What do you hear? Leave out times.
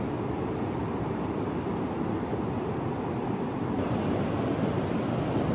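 Steady rush of a fast-flowing river over rocks.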